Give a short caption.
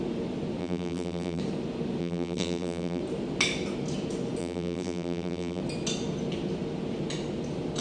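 Forks and spoons clinking and scraping against plates at irregular intervals as two people eat, over a steady low hum.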